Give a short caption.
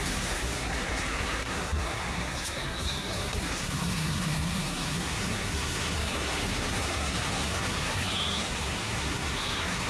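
Steady roadside traffic noise, a low rumble of passing vehicles.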